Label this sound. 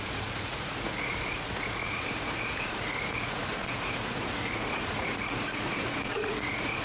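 frogs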